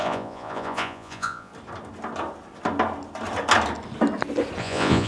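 Handling noise from a tumble dryer's drive belt being slipped off by hand around the sheet-metal drum: scattered knocks and clicks, brief scraping and a few short squeaks.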